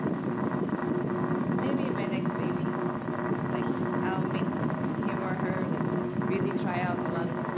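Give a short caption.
A loud, steady droning hum holding one fixed low tone throughout, with a woman's voice speaking now and then over it.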